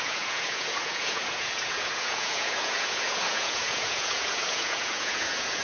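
Steady rush of running, bubbling water in aerated live-fish tanks.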